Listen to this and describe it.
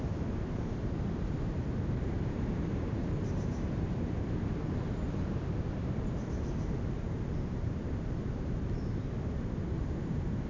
UK Deciduous Woodland in late Winter with wind through trees
Unprocessed wildtrack audio recorded with a Tascam DR-22WL with a Rycote softie on the ground in a woodland in North Somerset (Weston-super-Mare) in late winter. There was a strong wind in the canopy above, which was ebbing and flowing throughout the recording. Buds were just starting to burst on smaller tress and this was recorded at 11AM in the morning, during a lull while no visitors were walking through the area. The surrounding vegetation was mostly large beech trees, with undergrowth of ash and a very big holly bush, from which a European Robin (Erithacus rubecula) was singing. A pretty clean recording, if you're looking for something wind the sound of wind in it, but otherwise the wind is quite loud and might be distracting. A second version was recorded just after this, and is included in this same collection.